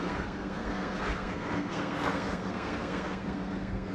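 Steady background hum with a constant low drone, over faint strokes of a marker drawing a line on a whiteboard.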